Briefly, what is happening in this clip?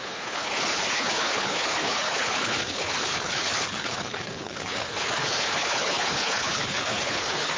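Torrential rain and strong wind of a severe thunderstorm, a loud, steady rush of noise, with gusts buffeting the phone's microphone.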